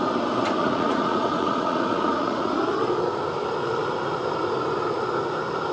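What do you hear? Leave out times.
Blowtorch with a long wand burning with a loud, steady rushing hiss, its tone sliding slowly up and down a few times as the flame is swept over a carved wooden pumpkin to scorch and seal the wood and burn off fuzzy fibres.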